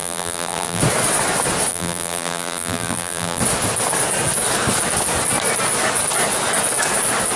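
High-pitched insect chirring that pulses steadily throughout, with one sharp click about five and a half seconds in.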